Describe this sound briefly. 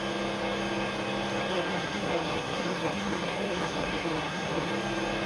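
Bosch MUM58L20 stand mixer running steadily, its kneading hook turning through crumbly biscuit dough in the stainless steel bowl: an even, quiet motor hum with a steady low tone.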